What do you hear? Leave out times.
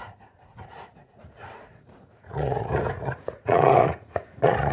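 Large bully-breed dog growling while tugging on a rope toy.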